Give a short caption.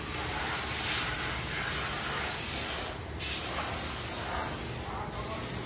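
Compressed air hissing from a hand-held blow gun on a coiled air hose, blowing water off a washed car, swelling and easing in uneven bursts.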